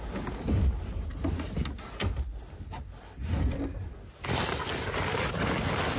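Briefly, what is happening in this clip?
Sleeping bag fabric rustling as it is pulled and rearranged.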